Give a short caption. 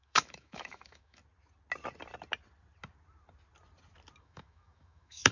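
Firewood being chopped for a campfire.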